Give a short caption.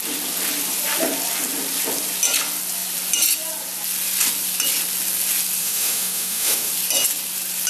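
Metal ladle scraping and clicking against an aluminium kadai as pearl millet flour is stirred and fried, with a soft steady sizzle.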